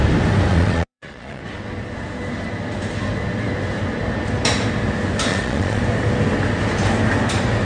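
Steady background hum of a sandwich shop, with a faint high whine running through it and a few light clicks from handling at the counter. The sound drops out for a moment about a second in, then fades back up.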